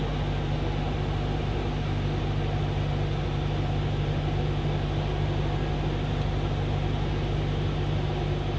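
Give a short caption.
Cessna 172's piston engine and propeller droning loudly through the cabin.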